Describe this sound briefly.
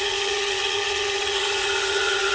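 Small metal lathe running with its chuck spinning: a steady whine with hiss.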